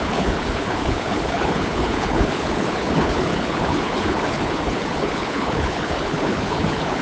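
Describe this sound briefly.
Small rocky mountain creek running over stones, a steady rush of water.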